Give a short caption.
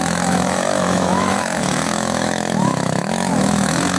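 Motor vehicle engines running hard, their pitch rising and falling with revving over a steady engine drone.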